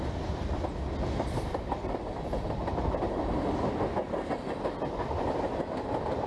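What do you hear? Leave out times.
Freight train of tank cars and covered hoppers rolling past at close range: a loud, steady rumble of steel wheels on rail, with scattered clicks and clatter from the wheels and cars.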